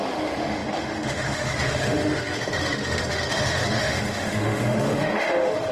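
Car engines running at low speed, loud and rumbling, as one car drives off and another pulls up, with voices mixed in.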